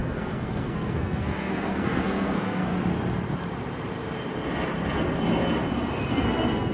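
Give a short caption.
Jet airliner engines at take-off power, a Boeing 737 and an Airbus A320 climbing away. The sound is a loud, continuous rush of noise that swells and fades as each aircraft passes.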